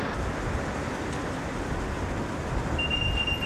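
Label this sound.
traffic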